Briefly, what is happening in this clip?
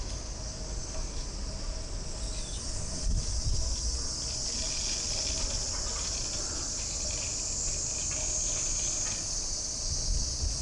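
A chorus of summer cicadas making a steady, shrill, high drone.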